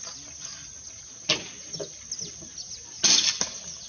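A spring-piston air rifle, the Cometa New Fenix in .177, fires once about three seconds in: a short, loud crack with a brief ringing tail. A sharp click comes about one and a half seconds in, and birds chirp with short falling calls over a steady high whine.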